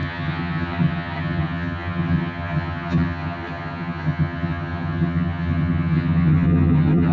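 Wind buffeting a phone microphone outdoors: an irregular low rumble that rises and falls in gusts and grows louder near the end.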